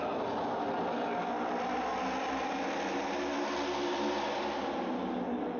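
A pack of Japanese autorace motorcycles, 600 cc twin-cylinder racing engines, running hard at full throttle around the oval. The sound is loud and steady, growing brighter as the bikes pass nearest, about four seconds in, and dulling just before the end.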